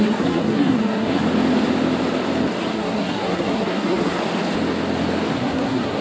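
Motorboat under way at trolling speed: a steady low engine hum over the rush of water in the churning wake.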